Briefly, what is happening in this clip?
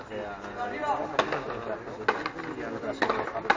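A frontenis rally.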